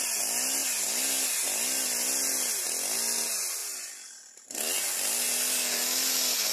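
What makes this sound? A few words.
chainsaw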